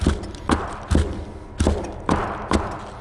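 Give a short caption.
Chef's knife chopping green herbs on a wooden cutting board.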